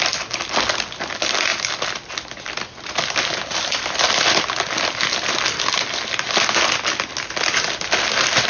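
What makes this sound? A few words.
plastic bag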